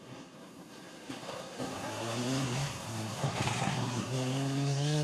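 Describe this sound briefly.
Turbodiesel rally-raid off-road racer driving hard on dirt and gravel, its engine pitch rising and falling with the throttle and gear changes, in several short takes that cut off abruptly.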